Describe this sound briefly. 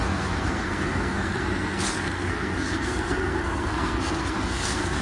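A steady low rumble.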